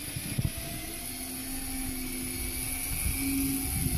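Boat engine running at idle, a steady droning hum that shifts slightly in pitch, with wind buffeting the microphone and a single sharp knock about half a second in.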